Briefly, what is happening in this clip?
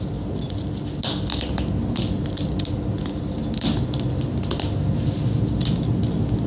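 Plastic display bezel of an Asus ZenBook UX425 laptop being pried off the lid with a plastic pry tool: irregular sharp clicks and cracks as the bezel comes away.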